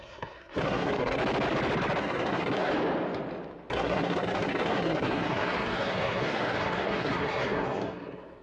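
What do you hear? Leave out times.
Machine-gun fire in three long, continuous bursts.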